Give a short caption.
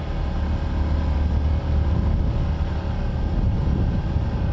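Motorcycle engine running while riding, recorded on a camera mounted on the bike, with a steady low wind rumble on the microphone.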